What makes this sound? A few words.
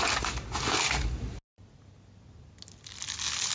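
slime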